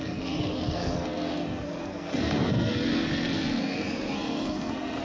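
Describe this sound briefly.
Electric scale model Bristol Beaufighter flying past: its twin propellers and onboard sound generator give an imitation radial-engine drone.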